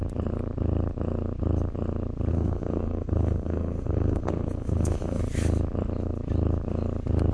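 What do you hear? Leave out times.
Kitten purring steadily close up, a low pulsing rumble.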